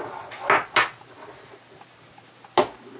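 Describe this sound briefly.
A stone, a terracotta pot and glass knocking together and on a wooden tabletop as they are fitted into a stack. A few light taps come first.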